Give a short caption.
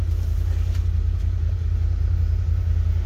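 Side-by-side UTV engine running steadily, a low rumble heard from inside the enclosed cab, with a few light clicks and knocks.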